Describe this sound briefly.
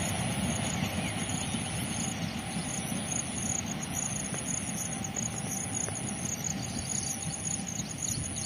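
A passing train's rumble fades away into the distance, leaving insects chirping in a steady high trill with a regularly pulsing higher note.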